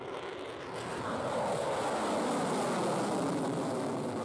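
F-22 Raptor fighter jet climbing away, the rushing noise of its twin turbofan engines swelling about a second in, loudest in the middle, and starting to fade near the end.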